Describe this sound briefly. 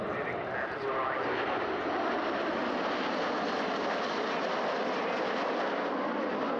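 Steady jet noise from a formation of Red Arrows BAE Hawk T1 jets, each powered by a single Adour turbofan, flying a smoke-on display pass.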